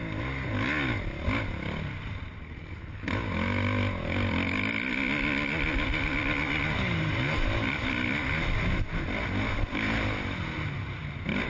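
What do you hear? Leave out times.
Motocross bike engine under race load, revving up and down through the gears as the rider goes on and off the throttle, with knocks and clatter from the bike over rough ground.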